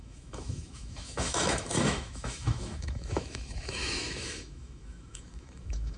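A few sharp knocks, the loudest about two seconds in, followed by a few lighter ticks, then a brief rustling hiss around four seconds in.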